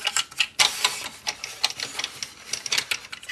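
Plastic parts of a transforming robot toy's trailer clicking and scraping against each other as hands tab two halves together, with a sharper click about half a second in followed by a brief rasping rub.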